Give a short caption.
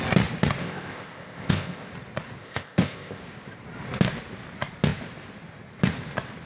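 Aerial fireworks display.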